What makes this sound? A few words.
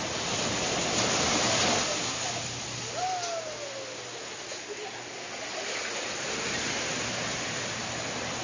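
ocean waves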